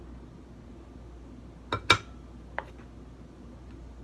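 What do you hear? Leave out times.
A spoon clicking and clinking against a plastic cornstarch canister and a plate as powdered cornstarch is scooped out.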